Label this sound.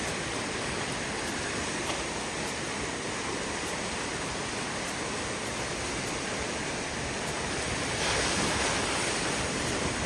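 ocean waves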